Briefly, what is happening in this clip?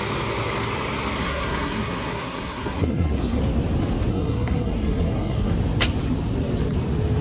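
Outdoor road-traffic ambience.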